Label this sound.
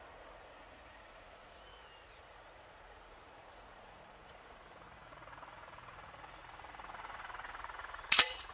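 air rifle pellet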